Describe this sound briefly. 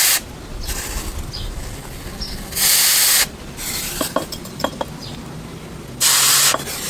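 Hot steel axe head, forged from a car axle, quenched in a water trough for hardening: loud hissing sizzles each time it is plunged in, five dips, each shorter than the last.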